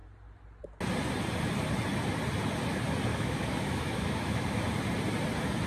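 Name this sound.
rain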